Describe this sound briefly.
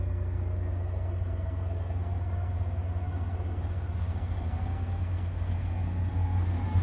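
MBTA diesel commuter locomotive's engine throttling up as it moves its train out.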